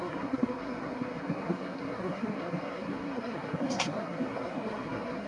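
Steady hum with a constant tone over room noise. A brief pencil scratch on paper about four seconds in, and a few faint ticks near the end.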